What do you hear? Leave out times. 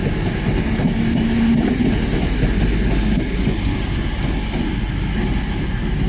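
Merseyrail electric train running with its wheels clicking over rail joints, sounding its horn.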